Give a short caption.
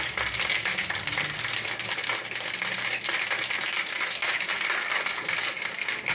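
A cocktail shaker filled to the top being shaken hard, its contents rattling rapidly and steadily against the metal.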